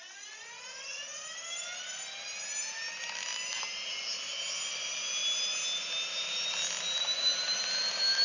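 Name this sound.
helicopter turbine engine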